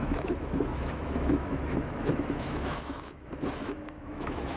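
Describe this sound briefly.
Steady background noise with a low hum, and scattered light clicks and rustles of hands handling sneakers in a cardboard box.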